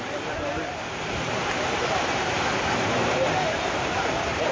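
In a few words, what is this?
ambient noise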